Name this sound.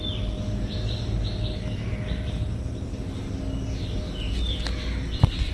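cat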